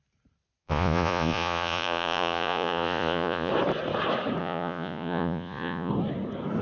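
Rail cart rolling along the track: a loud, steady rushing noise of wheels and motion that starts abruptly about a second in.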